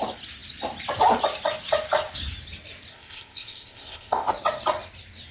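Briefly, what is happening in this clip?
Mother hen clucking in two runs of short calls.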